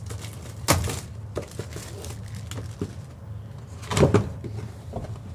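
A few faint, scattered clicks and light rustles of hands handling trading-card boxes and packaging, with the sharpest clicks about a second in and about four seconds in.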